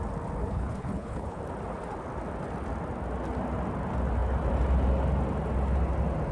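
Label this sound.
outdoor ambience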